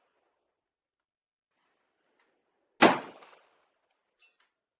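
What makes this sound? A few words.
pistol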